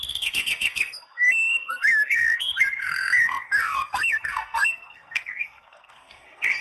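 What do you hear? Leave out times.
White-rumped shama singing: a string of loud, varied whistled phrases separated by short pauses.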